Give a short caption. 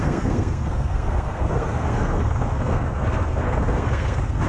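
Loud, steady rumble of wind buffeting an action camera's microphone on an exposed ridge.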